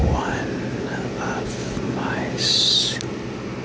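Close-miked whispering, drawn out extremely slowly with each syllable stretched into a long breathy sound. About two and a half seconds in comes a long hissed consonant, the loudest sound.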